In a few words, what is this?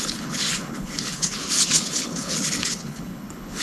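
cleaning swab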